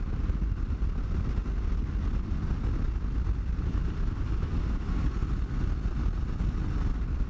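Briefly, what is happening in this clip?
Motorcycle being ridden along at a steady pace: engine and road noise under a heavy, even rush of wind on the helmet microphone, with no revs or gear changes standing out.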